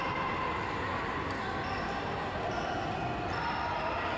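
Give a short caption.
Steady background noise of a large indoor sports hall, with a few light taps from two badminton players moving about the court.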